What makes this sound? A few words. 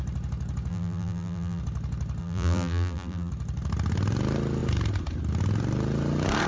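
motorcycle exhaust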